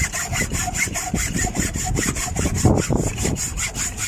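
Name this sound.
hacksaw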